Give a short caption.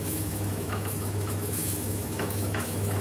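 Rava (semolina) toast sizzling in a little oil on a non-stick tawa.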